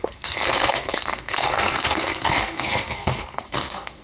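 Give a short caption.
Clear plastic wrapping around a diamond-painting kit's bead containers crinkling and crackling as it is handled and pulled at. It comes in irregular bursts.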